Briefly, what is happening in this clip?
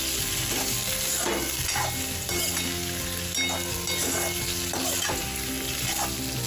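Diced boiled potatoes frying and sizzling in hot oil in a metal kadhai while a steel spoon stirs them, knocking and scraping against the pan several times.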